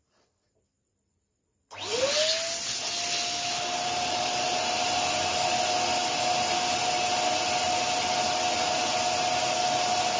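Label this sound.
air pump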